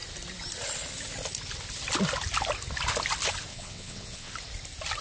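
Hands squelching and splashing in shallow muddy water, in scattered short wet clicks, while groping through mud for catfish. Faint high-pitched chirps come in short runs behind it.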